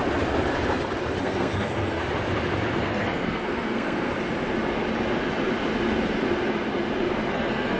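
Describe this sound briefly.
Steam-hauled passenger train passing close by.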